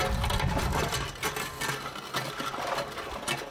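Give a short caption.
Rinse water sloshing and spattering inside a cut-open stainless steel beer keg as it is lifted and tipped, with small knocks of hands on the metal.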